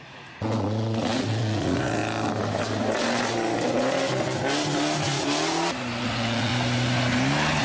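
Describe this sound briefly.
Rally car engines revving hard as cars pass one after another, pitch climbing and dropping repeatedly through gear changes and lifts, over the hiss of tyres and loose gravel.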